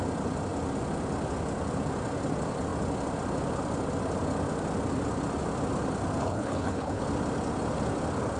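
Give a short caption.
Brantly B-2B helicopter's four-cylinder Lycoming piston engine and rotor running steadily in flight, heard from the ground.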